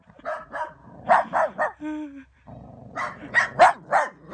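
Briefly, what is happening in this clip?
Two small dogs, a Yorkie-poodle and a Maltese, barking defensively at a snowman in quick volleys of sharp barks.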